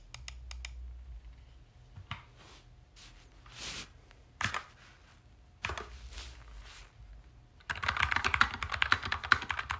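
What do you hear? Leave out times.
NuPhy Air60 low-profile mechanical keyboard with tactile brown switches being typed on. A few scattered key clicks come first.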